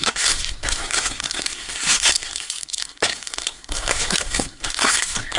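Plastic and foil wrappers crinkling and tearing in irregular bursts, with small clicks: trading-card blaster boxes and packs being ripped open.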